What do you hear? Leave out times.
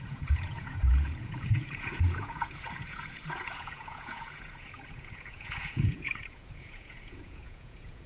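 Muffled underwater sound of a swimmer moving in lake water, picked up by a submerged camera.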